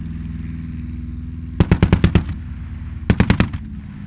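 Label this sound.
machine gun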